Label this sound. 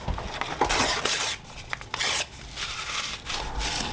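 paper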